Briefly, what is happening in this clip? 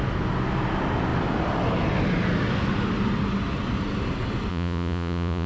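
Diesel tractor engines running as tractors and cars drive past on the road.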